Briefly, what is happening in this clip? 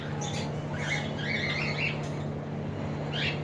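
Many small caged birds chirping and calling together throughout.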